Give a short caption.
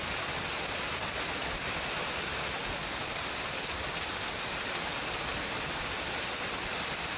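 Heavy thunderstorm downpour of rain mixed with hail pelting the asphalt and puddles, a steady dense hiss.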